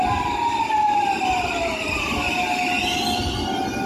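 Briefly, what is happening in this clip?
Series 8900 electric trains running through a station.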